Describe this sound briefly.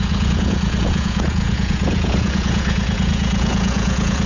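A 1971 BSA Rocket III's three-cylinder engine idling steadily.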